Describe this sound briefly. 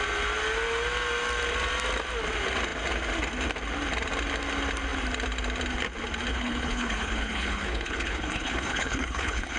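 Dirt-track sprint car's V8 at race pace, heard on board.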